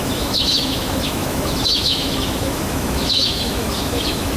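Small birds chirping in short clusters of high chirps, about every second and a half, over a steady background hiss.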